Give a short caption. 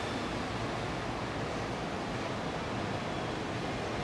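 Steady, even wash of surf from the beach below, with a low rumble under it and no distinct wave-by-wave swells.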